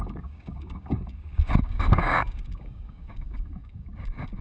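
Water slapping and splashing against a kayak hull in choppy sea, in irregular small slaps over a low wind rumble, with one loud splash about two seconds in.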